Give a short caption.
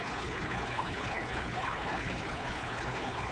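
Steady hiss with a constant low hum: the noise floor of a computer microphone recording, with a few faint clicks scattered through it.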